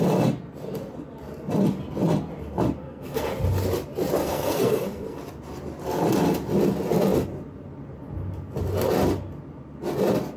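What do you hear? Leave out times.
Ferrite ring magnets from a microwave oven magnetron being set down, slid and knocked together on a workbench.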